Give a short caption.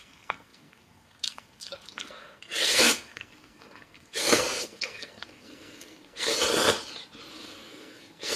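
A person slurping ramen noodles loudly, in about five long noisy slurps spread through the latter two-thirds, with chewing and small mouth clicks between them. It opens with a short sharp breathy burst.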